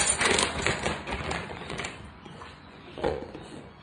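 A spoon clattering down onto a stone benchtop, followed by a run of small plastic clicks and knocks as a personal blender's blade base is handled and screwed onto its cup, with one more knock about three seconds in. No motor runs.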